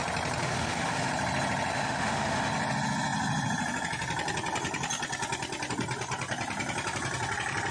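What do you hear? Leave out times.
Eicher 241 tractor's single-cylinder diesel engine.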